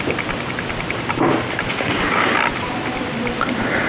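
Fingertip pressing and twisting a small glued walnut dot plug into its drilled hole in a wooden guitar neck: one sharp tap about one and a half seconds in, then a few faint ticks and a brief scuffing rub, over faint room noise.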